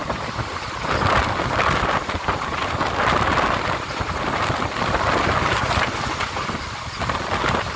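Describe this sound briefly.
Passenger train running along the track: a steady rumble of wheels on rail with repeated clatter.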